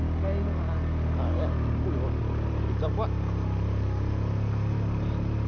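Motorbike engine running steadily under the rider, a continuous low drone whose note shifts slightly about one and a half seconds in.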